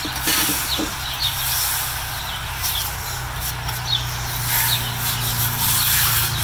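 A paper towel wiping thinned white paint off the slats of a new wooden crate, a faint rubbing and rustling with a few soft taps, over a low steady hum. This is the wipe-off step of a whitewash that leaves the wood grain showing.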